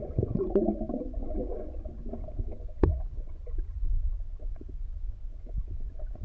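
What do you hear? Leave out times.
Muffled underwater noise from a submerged camera: a steady low rumble.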